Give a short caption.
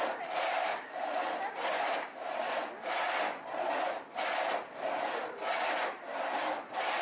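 Two-man pit saw ripping a log lengthwise, one sawyer on top and one below.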